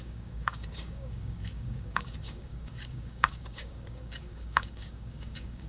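Wooden 7 mm knitting needles clicking together four times, about once every second and a half, over a soft rustle of yarn and hands as knit stitches are worked.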